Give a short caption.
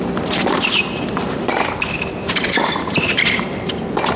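Tennis rally on a hard court.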